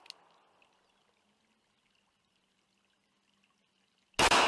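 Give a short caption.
Four revolver shots from a Taurus Judge firing .45 Long Colt.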